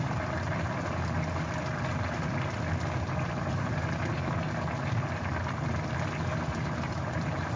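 Pot of thick braised spicy chicken stew (dakbokkeumtang) bubbling on the stove, a steady dense simmering crackle.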